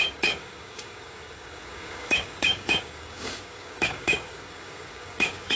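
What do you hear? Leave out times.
Hand hammer striking a hot knife blade on an anvil, forging coil-spring steel.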